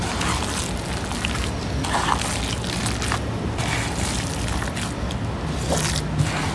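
Gloved hands squishing and kneading a moist crab-meat and breadcrumb stuffing in a bowl: irregular soft wet squelches and scrapes.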